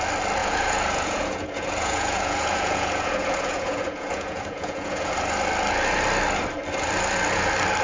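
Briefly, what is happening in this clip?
Longarm quilting machine stitching continuously.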